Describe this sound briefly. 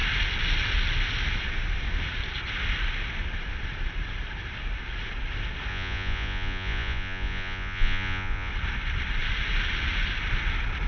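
Airflow of paraglider flight buffeting the action camera's microphone.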